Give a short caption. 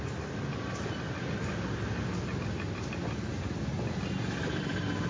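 Stationary belt-drive engine running steadily with an even low pulsing beat.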